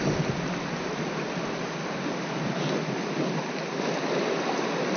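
Shallow, stony creek running: a steady rush of water over rocks.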